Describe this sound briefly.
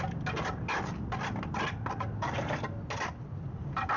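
Trowel scraping and slapping through wet cement mortar, leveling a freshly poured layer in a concrete gutter. It comes as an irregular run of short strokes.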